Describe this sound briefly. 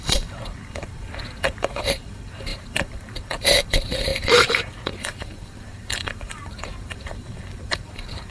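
Black glitter slime being squeezed and poked by fingers, giving many sharp pops and clicks, with a few longer wet squishing stretches.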